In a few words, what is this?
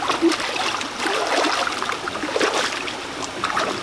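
water splashing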